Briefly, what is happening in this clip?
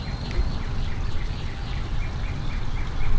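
Outdoor ambience.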